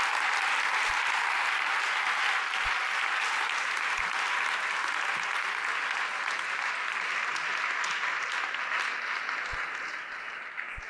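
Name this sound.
audience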